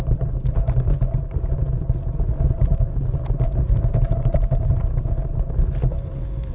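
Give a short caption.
Onewheel electric board riding over pavement: steady rumble of the wheel rolling on asphalt, with the hub motor's thin whine rising and falling in pitch as speed changes.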